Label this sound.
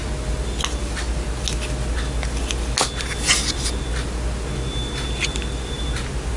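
flip-top cap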